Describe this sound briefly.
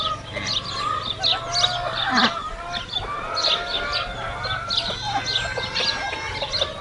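Farmyard poultry calling: a continuous run of short high chirps and peeps, mixed with clucking calls.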